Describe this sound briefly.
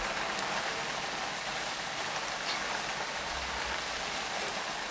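Skewered meat sizzling over hot charcoal in a mangal grill: a steady soft hiss throughout.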